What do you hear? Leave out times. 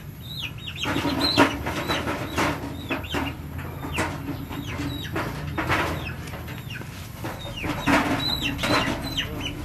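A trapped chicken squawking over and over as it is grabbed and pulled out of a pit trap.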